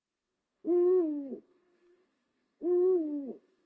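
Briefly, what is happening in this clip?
Cheetah calling.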